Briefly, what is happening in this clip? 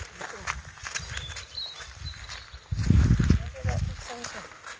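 A horse's hooves and a person's boots crunching on gravel as they walk.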